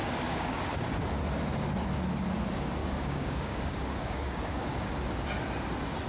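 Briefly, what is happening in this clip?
Steady rumble of vehicle noise.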